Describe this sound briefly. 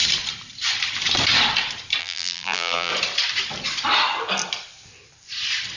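Hyacinth macaw lying on its back at play, giving harsh calls in short, irregular bursts.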